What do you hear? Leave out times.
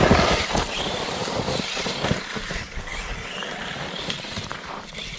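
Brushless electric RC car driving fast over loose volcanic ash and gravel: a motor whine rising and falling over the hiss of tyres spraying grit.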